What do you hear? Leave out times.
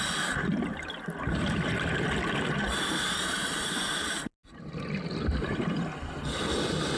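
Scuba diver breathing through a regulator: hissing inhalations alternate with bubbling, rumbling exhalations.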